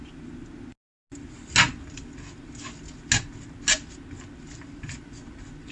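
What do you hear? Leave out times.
Chopsticks tossing shredded cucumber and soaked jellyfish in a nonstick frying pan, with a few sharp taps of the chopsticks against the pan, over a faint steady hum.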